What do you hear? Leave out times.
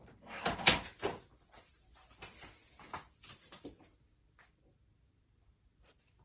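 Off-camera rummaging through craft supplies: a string of irregular knocks, clicks and rustles as things are moved and picked up.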